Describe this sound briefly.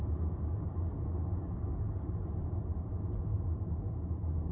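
Car driving at speed, heard from inside the cabin: a steady low rumble of tyre and engine noise.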